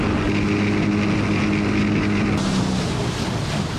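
Outboard motor on a jon boat running at speed, a steady hum under rushing wind and water noise. About two and a half seconds in, the engine hum drops back and the wind and water hiss take over.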